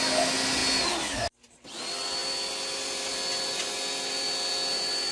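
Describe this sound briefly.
Small electric pressure washer's motor starting up with a rising hum and running steadily with a high whine, as water is sprayed to clean aircon parts.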